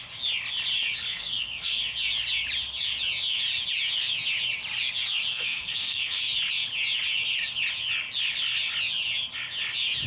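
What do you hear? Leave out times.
A colony of purple martins chattering, many birds calling over one another in a dense, unbroken chorus of short chirps and gurgles.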